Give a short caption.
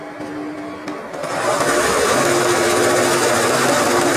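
Sewing machine stitching fast and steadily as free-motion embroidery is guided under the needle.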